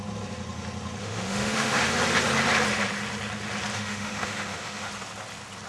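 Chevrolet Silverado pickup's engine revving hard as the truck drives through a mud hole, with the tyres churning in the mud. The engine comes up sharply at the start, climbs in pitch and loudness to a peak about two and a half seconds in, then eases off.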